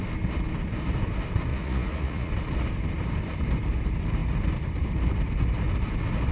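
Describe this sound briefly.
Rigid inflatable boat's engine running at speed, with wind and rushing water on the microphone.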